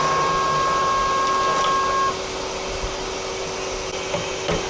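3D printer's extruder stepper motor whining at one steady pitch as it drives the filament back out during unloading, stopping suddenly about two seconds in. A low steady hum runs underneath, with a couple of faint taps near the end.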